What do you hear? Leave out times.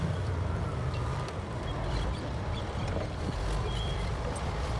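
Giant Komatsu D575A-3SD Super Dozer's twelve-cylinder diesel engine running, a steady heavy low rumble, with people talking indistinctly in the background.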